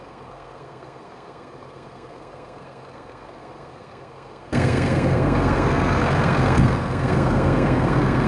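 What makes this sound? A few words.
farm machinery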